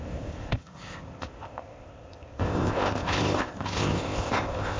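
Car tyre rolling onto and crushing a plastic container: a sudden burst of crackling and crunching about two and a half seconds in, full of sharp cracks, that carries on. A single sharp click comes just before the first second.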